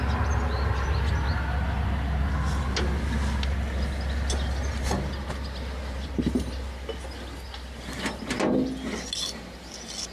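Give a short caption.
Scattered metallic clinks and knocks of spanners and fittings as a fuel-injection-pump pipe is undone from a T-150K tractor's engine.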